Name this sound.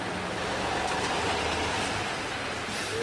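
truck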